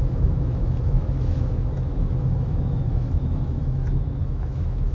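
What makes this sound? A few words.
car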